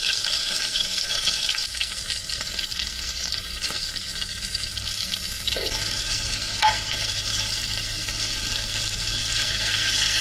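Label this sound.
sizzling oil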